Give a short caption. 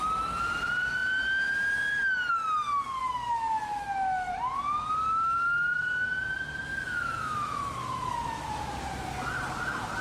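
Traffic engines and road noise.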